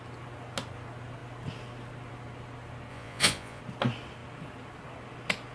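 About five sharp, scattered clicks and taps of small tools and plastic parts being handled while a DJI Spark drone's frame is taken apart, the loudest about three and a half seconds in, over a steady low hum.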